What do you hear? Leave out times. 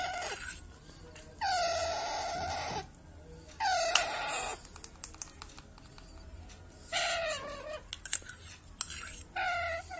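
Baby Alexandrine parakeet giving harsh, drawn-out food-begging calls while being hand-fed from a spoon.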